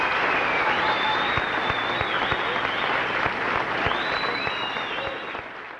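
An audience applauding, a dense steady patter of clapping with a thin high tone running over it for stretches, fading out at the very end.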